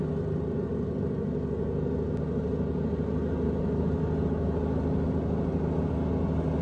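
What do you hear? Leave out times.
Heavy truck diesel engines running hard under load on a steep dirt hill climb: a steady low drone whose pitch wavers slowly.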